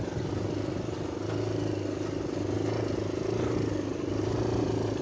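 ATV (four-wheeler) engine running steadily as it drives across the pasture, a little louder after about a second and a half.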